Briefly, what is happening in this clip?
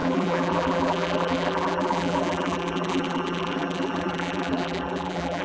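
Northern Class 156 diesel multiple unit running into the platform close by.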